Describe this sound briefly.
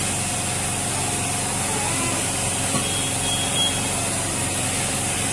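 A steady hum over a hiss, unchanging throughout, with no distinct taps.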